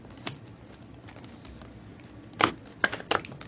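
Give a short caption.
Glossy trading cards being handled and flipped through by hand.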